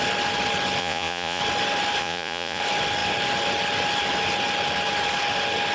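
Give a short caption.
Steady background hiss and hum with one constant high whine, unchanging throughout; no other event.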